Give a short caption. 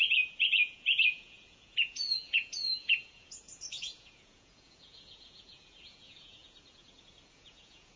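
Songbirds singing in short phrases of quick repeated high chirps and trills, with quieter stretches between them.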